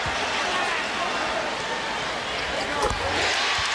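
A basketball bouncing on a hardwood court as a player readies a free throw, over steady arena crowd noise. About three seconds in, the crowd noise swells into cheering as the free throw goes in.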